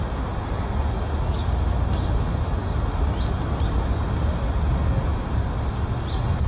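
Steady rumble of city traffic, with a few short bird chirps over it.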